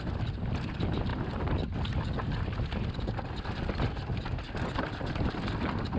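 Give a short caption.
Mountain bike rolling over rough, stony trail: a constant clatter and rattle of tyres and bike parts, with wind buffeting the microphone.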